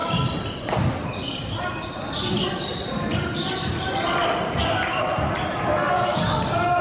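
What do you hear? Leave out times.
Indistinct voices of players and spectators in a large gym, with a basketball bouncing on the hardwood court as the game goes on.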